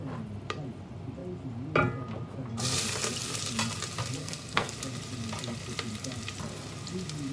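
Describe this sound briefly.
Chopped onions tipped into a hot pan to fry: a couple of light knocks.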